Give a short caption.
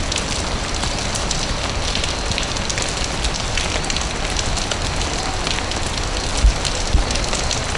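Steady rain pattering, with many small drops ticking.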